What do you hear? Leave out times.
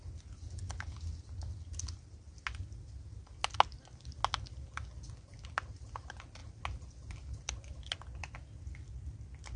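Vervet monkeys picking up and crunching scattered bird seed close by: an irregular run of small sharp clicks and crunches over a faint low rumble.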